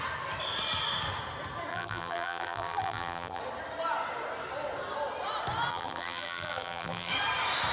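Volleyball being struck in a gym, with sharp smacks of the ball on hands and arms standing out, several in the second half as a rally gets going. Players and spectators talk and call out around it.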